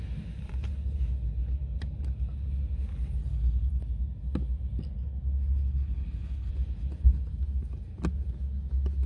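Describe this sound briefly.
Steady low rumble of a car engine running at idle, with scattered sharp clicks and metallic clinks from work on the car.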